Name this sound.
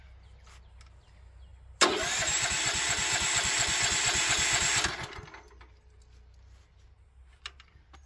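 engine starter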